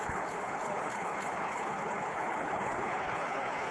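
Steady din of a football stadium crowd, thousands of spectators' voices blended into one continuous noise.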